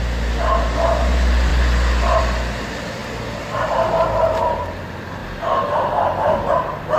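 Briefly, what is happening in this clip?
A dog barking over and over in short, irregular runs of barks.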